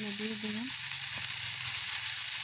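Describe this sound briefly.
Spiced onion-and-tomato masala frying in hot oil in a steel wok, a steady sizzle, as raw chicken pieces are added to it.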